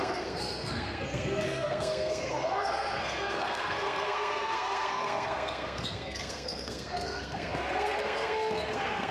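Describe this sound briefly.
Live sound of a basketball game in a gymnasium: a basketball bouncing on the court amid the voices of players and spectators calling out and talking.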